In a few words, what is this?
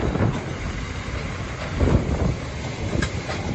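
freight train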